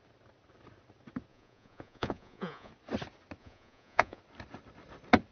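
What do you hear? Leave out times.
Plastic lower dash trim panel on a Dodge Dart being worked loose by hand: scattered sharp clicks and knocks as its retaining clips are pulled, with short rubs of plastic against carpet and mat.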